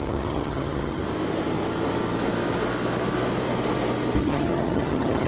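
Royal Enfield Interceptor 650 parallel-twin running under way through its exhaust, the note rising slowly as the bike gathers speed. About two-thirds of the way through, a heavy wind rumble on the microphone comes in and stays.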